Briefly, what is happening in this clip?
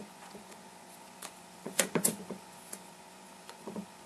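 Rubber bands being pulled off a plaster slip-casting mold.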